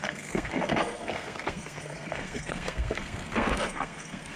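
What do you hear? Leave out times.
Mountain bike riding over a rough, rocky dirt trail: tyres crunching on gravel, with irregular rattles and knocks from the bike as it rolls over rocks.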